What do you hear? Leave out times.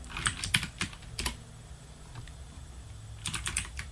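Typing on a computer keyboard.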